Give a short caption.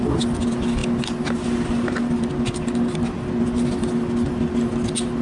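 Small plastic clicks and rubbing as a DJI Osmo Mobile 6 folding phone gimbal is handled and its arm unfolded.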